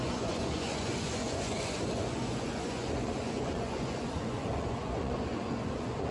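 Tokaido Shinkansen bullet train running past the platform: a steady, loud rush of wheel and air noise.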